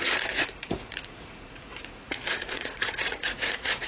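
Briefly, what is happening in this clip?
Hands crinkling and rustling thin plastic packaging in quick, irregular crackles.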